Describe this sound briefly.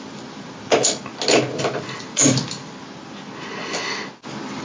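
Small steel parts being handled at a lathe chuck.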